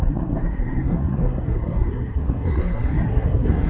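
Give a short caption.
Arduvario ESP32 paragliding variometer beeping in a steady series of short tones whose pitch shifts slightly from beep to beep, the climb signal that sounds while the glider rises faster than its +0.15 m/s threshold. Loud wind buffeting the microphone runs underneath.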